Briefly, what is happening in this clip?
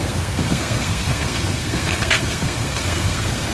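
Handling of a hardcover picture book as its pages are turned.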